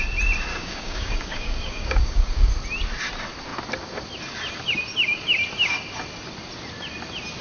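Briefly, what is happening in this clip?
Small birds chirping in short runs of quick repeated notes, with a few faint knocks as a plastic tail light housing is shifted against the RV wall.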